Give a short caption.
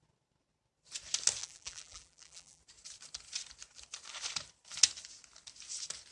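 Newspaper crinkling and rustling under two kittens wrestling and scrabbling on it, in irregular bursts with short pauses.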